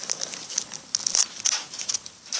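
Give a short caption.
A kitten and a dog crunching dry dog kibble from a plastic bowl.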